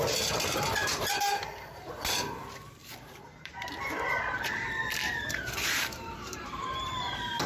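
Rooster crowing, long drawn-out calls in the second half, after a few sharp knocks in the first half.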